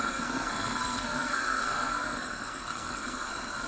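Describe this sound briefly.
Steady engine and wind noise from a 2016 Yamaha WR250R single-cylinder dual-sport motorcycle on the move, picked up by an action camera.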